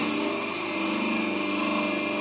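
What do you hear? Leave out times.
Notebook stitching machine running with a steady motor whine.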